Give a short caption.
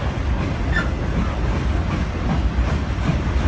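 Norfolk Southern mixed freight train rolling past.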